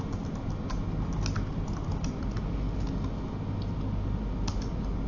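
Typing on a computer keyboard: irregular, scattered key clicks, over a low steady hum.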